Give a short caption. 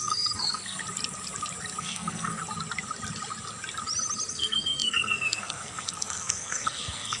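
Trickling water, with a brown-chested jungle flycatcher's short chirps, rapid trills and a falling whistle scattered throughout over a steady high ringing.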